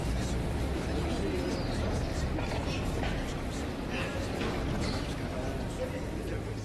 El Prado - Trafico cercano
Registrado por: Bernarda Villagomez